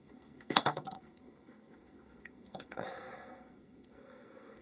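Sharp clicks and knocks as a folding utility knife is picked up and handled, loudest about a second in, then a short scrape near the middle as the blade starts into the rubber insulation of a multimeter test lead.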